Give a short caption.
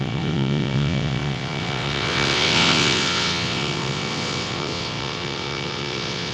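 Road traffic: vehicle engines running close by with road noise.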